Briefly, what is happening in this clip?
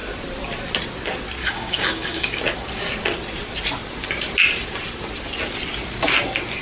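Plastic wrapper of a pickled radish being handled: scattered small clicks and crinkles.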